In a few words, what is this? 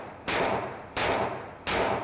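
pistol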